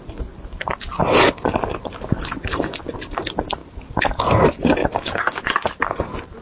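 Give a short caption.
Close-miked eating sounds: chewing and wet mouth clicks as a layered cream cake is eaten by the spoonful, in an irregular run of short sharp sounds throughout.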